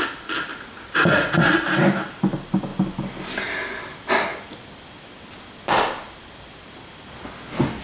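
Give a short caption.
Handling noises as a large telephoto lens is laid down on a table.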